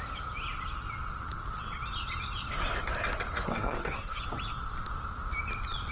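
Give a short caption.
Birds chirping over a steady high drone, with wind rumbling on the microphone and a few light clicks.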